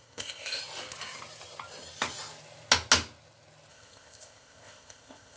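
Metal spatula stirring cooked rice in a pressure cooker: soft scraping of rice with a few sharp clinks of the spatula against the pot, two of them close together about two and a half seconds in.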